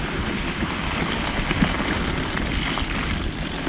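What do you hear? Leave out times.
Bicycle riding along a wet, snowy forest track: a steady rushing of wind on the microphone and tyres rolling, with a low rumble and a few small clicks.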